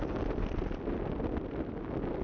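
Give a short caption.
Wind rushing over the microphone of a camera on a bicycle descending a mountain pass, building steadily as the bike gathers speed.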